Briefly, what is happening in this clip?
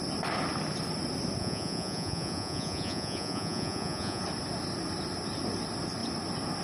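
Insects chirring in a steady high-pitched drone over faint outdoor background noise.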